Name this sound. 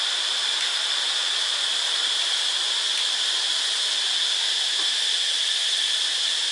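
hiss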